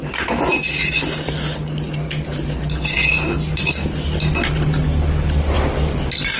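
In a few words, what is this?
fork and pan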